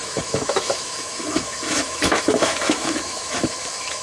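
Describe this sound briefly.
Scattered clicks, taps and rustles of battery clamp leads, wires and small parts being handled while a car battery is wired to a power inverter.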